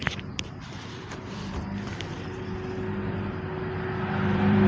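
A few light knocks as a hardcover book is handled on a desk, then the engine and tyre noise of a motor vehicle growing steadily louder as it approaches.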